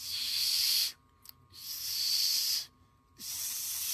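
A man forcing air hard through his tightly set teeth in three long hisses of about a second each. This is the tight, high-pressure airflow used for the train note on a Canada goose call.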